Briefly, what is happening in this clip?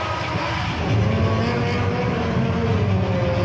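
Stunt motorcycle engine revving, its pitch rising and falling.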